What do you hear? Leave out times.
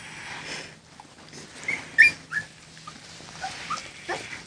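Young puppies squeaking and whimpering while they nurse from their mother: many short, high squeaks scattered through.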